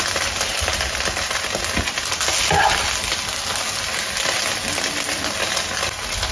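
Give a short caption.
Stir-fried brown rice sizzling gently in a nonstick frying pan as a metal spoon stirs and scrapes through it.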